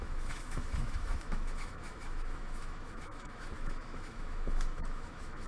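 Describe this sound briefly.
Trading cards and plastic card holders being handled: light, scattered clicks, taps and scrapes.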